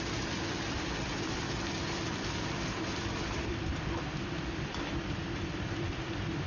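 Prawns sizzling and bubbling in a wok in freshly added sauce, a steady frying hiss, with a steady low hum underneath. A metal spatula clinks against the pan near the end.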